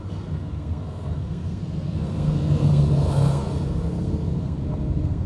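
Kubota two-wheel tractor's single-cylinder diesel engine running steadily, swelling louder for a second or so about two seconds in before settling back.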